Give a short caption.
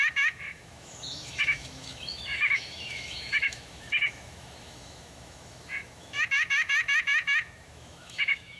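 White-breasted nuthatch calling.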